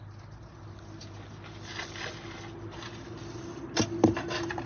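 A steady engine-like drone that grows a little louder, with two sharp knocks in quick succession about four seconds in.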